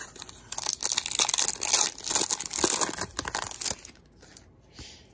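Foil wrapper of a 2016 Topps Holiday baseball card pack being torn open and crinkled by hand. The crackling starts about half a second in and lasts about three seconds, then gives way to faint handling of the cards.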